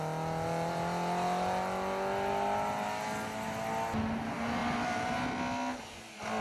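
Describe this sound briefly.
Alfa Romeo 33 racing cars' flat-four boxer engines revving high as several cars pass one after another, the pitch climbing and dropping at each gear change, with quick throttle blips on downshifts later on. The sound dips or cuts off briefly a few times between passes.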